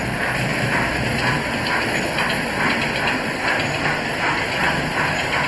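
Model steam locomotive and coaches running along the track: a steady running whirr with an even rhythmic clicking of the wheels over the rail joints, a few clicks a second.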